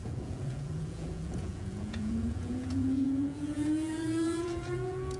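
Electric train's traction motors whining, rising steadily in pitch from about one and a half seconds in as the train accelerates away from a station, over the low rumble of the running gear.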